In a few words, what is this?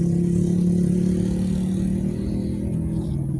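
engine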